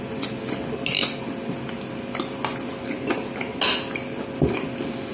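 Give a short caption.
Cutlery clinking against a plate while eating.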